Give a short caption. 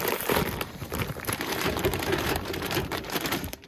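Wooden spoon scraping and stirring ground beef and onions in a pan.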